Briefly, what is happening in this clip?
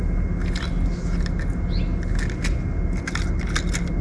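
A boat motor running steadily as a low hum, with scattered light clicks and ticks over it.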